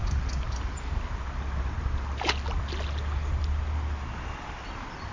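Steady low wind rumble on the microphone over light splashing of river water at the bank, as a released chub swims off and a hand dips and splashes in the shallows. There is a single sharp click about two seconds in, and a bird chirps briefly about half a second in.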